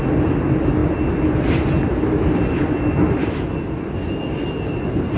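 Steady low hum and rumble of a large indoor hall's building machinery and ventilation, with a held low tone and a few faint ticks about two seconds apart.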